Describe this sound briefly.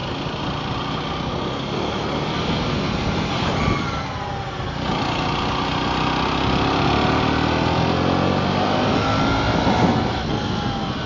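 Aprilia RS4 125's single-cylinder four-stroke engine ticking over.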